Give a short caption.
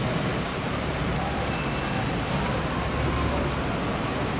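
Stern-wheeler excursion boat passing close by: a steady low engine rumble and the wash of water churned along its hull, with wind on the microphone.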